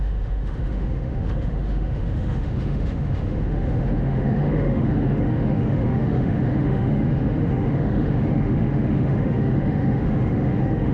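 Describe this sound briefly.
Airbus A320 cabin noise through a landing: a steady engine and airflow rumble with a whine that drops as thrust comes back.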